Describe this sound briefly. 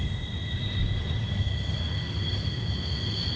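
Wheels of empty BNSF freight cars squealing against the rail on a curve, several steady high-pitched tones at once over a low rolling rumble.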